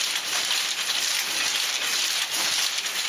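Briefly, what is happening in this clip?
Taisho-era Toyoda Y-type power looms weaving: a loud, dense, continuous clatter of shuttles being thrown and reeds beating up the weft.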